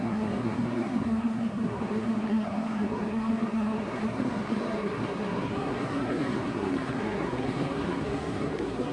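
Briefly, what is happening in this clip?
Steady electrical hum with a low drone from the open control cabinet of a CNC tool grinder, its cabinet air conditioner running.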